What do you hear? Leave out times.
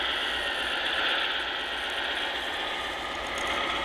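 ScaleART MAN TGS 8x8 RC truck driving, its sound module playing a steady truck engine sound with a whine that falls and later rises in pitch as the truck changes speed.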